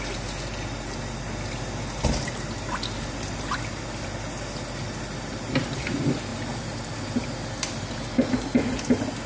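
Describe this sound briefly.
Kitchen tap running steadily into a stainless steel bowl in the sink, with scattered sharp knocks and clicks of a knife and scissors against a plastic cutting board as fish is cleaned.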